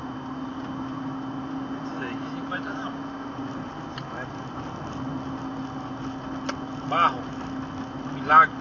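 Inside a car cabin at road speed: a steady engine drone and tyre and road noise, with the drone easing off for about a second midway. Two short bursts of a man's voice come near the end, the second the loudest sound.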